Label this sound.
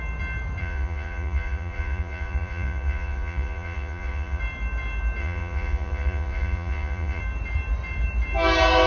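train horn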